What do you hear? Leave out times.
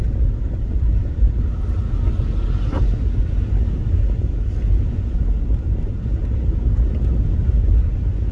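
Car driving on a rain-soaked street, heard from inside the cabin: a steady low rumble of road and engine noise.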